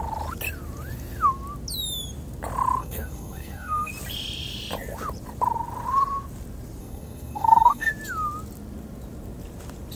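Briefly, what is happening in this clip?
Kayak paddling: water trickling and dripping off the paddle, with small knocks and clicks of the paddle.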